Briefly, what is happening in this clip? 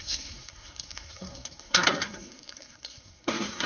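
Water running and splashing.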